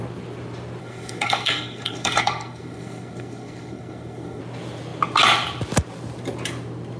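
Kitchen clatter of cooking items and utensils being handled and set down beside a frying pan, with a few short clattery bursts and a louder knock about five and a half seconds in, over a low steady hum.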